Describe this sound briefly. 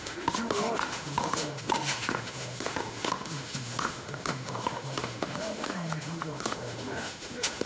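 Pickleball paddles striking a hard plastic ball in a rally, with the ball bouncing on the court.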